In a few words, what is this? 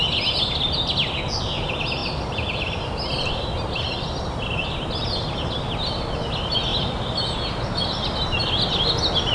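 birds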